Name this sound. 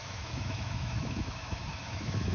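truck engine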